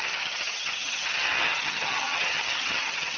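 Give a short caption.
Battery-powered toy train on plastic track, its motor, gears and wheels running loudly and steadily with a rattle right at the camera it carries.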